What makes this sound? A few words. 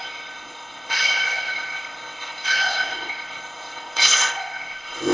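locomotive bell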